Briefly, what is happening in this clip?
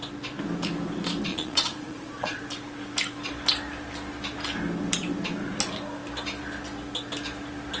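A person chewing a mouthful of fried rice and egg curry close to the microphone, with frequent wet mouth clicks and smacks. A steady low hum runs underneath.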